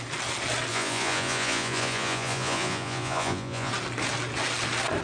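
Plastic bubble wrap rustling and crinkling as it is handled and pulled open, in irregular bursts, with one louder crackle near the end.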